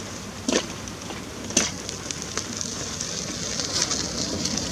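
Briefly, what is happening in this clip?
Steady high-pitched hiss with faint crackling, and a few short soft knocks.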